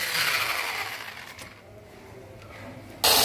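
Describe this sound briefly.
A motorised core drill runs steadily as its cylindrical bit grinds into stone.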